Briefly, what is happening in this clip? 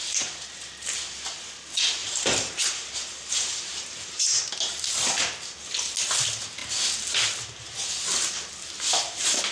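Hand kneading whole-wheat chapati dough in a stainless steel bowl: irregular presses and slaps of the dough.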